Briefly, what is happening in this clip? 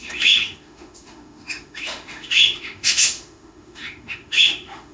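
Pet budgerigars (parakeets) chirping: a busy, irregular stream of short, high chirps.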